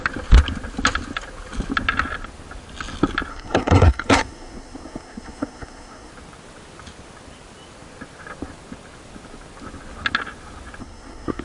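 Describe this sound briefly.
Metal climbing gear and rope clinking and scraping in many small clicks and rattles, with three louder knocks.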